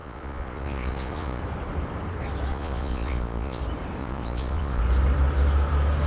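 Outdoor ambience fading in: scattered short bird chirps over a steady low rumble that grows louder toward the end.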